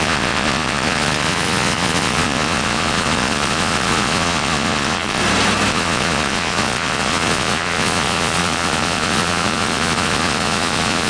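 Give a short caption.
Diesel engine of a Menck M154 cable excavator running steadily close by, a low, even drone.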